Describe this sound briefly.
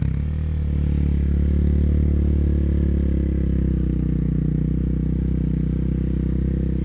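2008 Yamaha Raptor 350 ATV's single-cylinder four-stroke engine revving up and down again and again as the quad spins and drifts in snow.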